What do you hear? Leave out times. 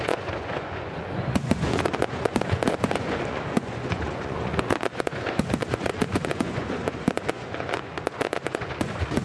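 Professional aerial fireworks display: a dense, unbroken barrage of shell bursts.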